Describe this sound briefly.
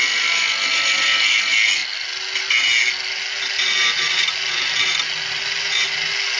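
Handheld angle grinder running continuously against a boat rudder: a steady grinding rasp with a motor whine underneath that shifts in pitch now and then.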